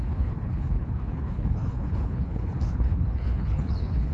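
Outdoor ambience in a park: a steady low rumble with a few faint bird chirps, one about one and a half seconds in and another near the end.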